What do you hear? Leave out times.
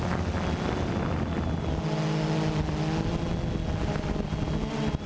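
Drone's electric motors and propellers humming steadily, recorded from the camera mounted on the drone, with wind noise on the microphone.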